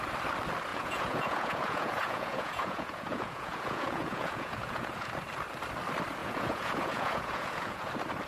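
Steady wind rushing over the microphone on a moving motorcycle, with the bike's running and road noise underneath.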